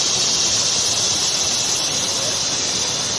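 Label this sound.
insect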